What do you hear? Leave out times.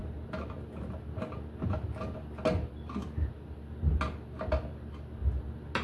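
Screwdriver and small metal parts clicking, tapping and scraping against a metal light fixture while a Romex cable connector is worked and tightened: irregular small metallic clicks, coming in clusters.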